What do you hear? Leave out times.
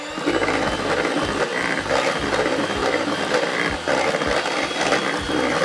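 Electric hand mixer running, its beaters whirring through thin cake batter in a stainless steel bowl.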